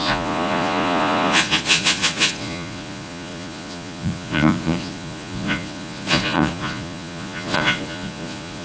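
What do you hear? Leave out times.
Metal kitchen tongs clacking against a stainless mesh strainer and a frying pan as blanched pork back ribs are picked up and moved: a long run of sharp, irregular clicks and knocks.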